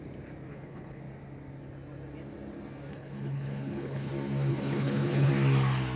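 A motor vehicle driving past on the road: its engine hum grows louder, peaks with a rush of tyre noise about five and a half seconds in, then falls away.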